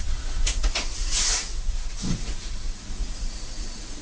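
Handling noise from a handheld camera being moved about: a low rumble with rubbing and faint ticks, a short hiss about a second in, and one sharp click near the end.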